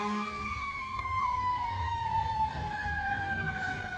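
Fire engine's horn, a steady chord that stops just under a second in, then its siren winding down in one long, slowly falling tone over the low rumble of the engine.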